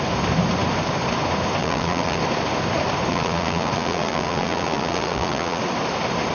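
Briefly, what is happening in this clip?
Steady rain falling on the broad leaves and undergrowth of a tropical garden, an even, unbroken hiss.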